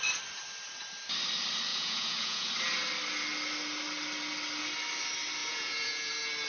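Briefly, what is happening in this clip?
Angle grinder with a cut-off disc cutting square steel tubing: a steady hiss with a high whine that sags and recovers in pitch as the disc bites, in several runs with short breaks between cuts.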